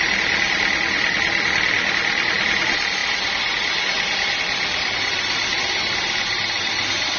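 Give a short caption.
Band sawmill blade cutting lengthwise through a teak beam: a steady high whine over a constant hiss.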